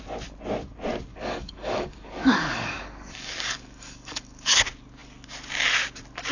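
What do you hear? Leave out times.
Irregular scrapes, knocks and rustling as a PVC pipe and the sill plate lumber are handled on top of the wall.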